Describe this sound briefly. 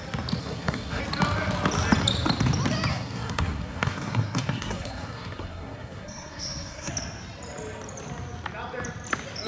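Youth basketball game in a large gym: the ball bouncing on the hardwood court amid many short knocks, with players and spectators calling out over the sound.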